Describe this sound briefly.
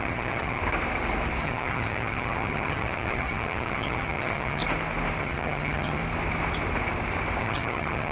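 Steady rain falling, with many small, sharp ticks of drops landing.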